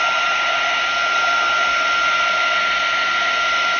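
Wagner HT400 heat gun running steadily: a high, even fan whine over a rush of blowing air.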